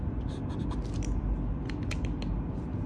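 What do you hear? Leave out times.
Felt-tip marker scratching rapidly back and forth across paper, colouring in an area.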